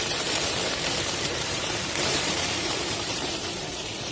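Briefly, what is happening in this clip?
Dry leaves crunching and rustling under a Traxxas TRX-4 RC rock crawler's tyres as it drives through the leaf litter.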